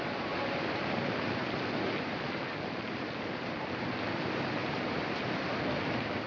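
Hail falling heavily on market umbrellas, plastic sheeting and pavement: a dense, steady hiss of countless small impacts.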